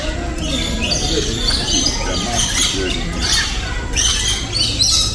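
Many aviary birds chirping and calling together, a dense mix of short high chirps overlapping without pause.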